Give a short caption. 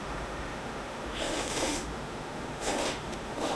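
Cold kimchi mixed noodles (bibim-guksu) slurped up from chopsticks.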